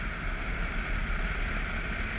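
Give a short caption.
BMW F650GS motorcycle riding along a gravel road.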